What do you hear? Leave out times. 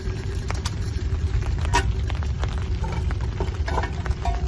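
Wood fire crackling in a small UNIFLAME Nature Stove fire stand, with scattered sharp pops over a steady low rumble of flame.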